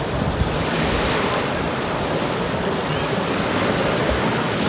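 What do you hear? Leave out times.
Small waves washing and breaking steadily on the shore, with some wind buffeting the microphone.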